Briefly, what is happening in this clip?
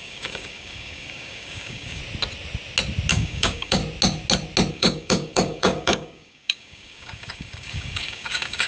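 Claw hammer tapping a steel punch to drive an anchor bolt's sleeve back into a drilled hole in brick: sharp metallic clinks in short groups of two to four with pauses.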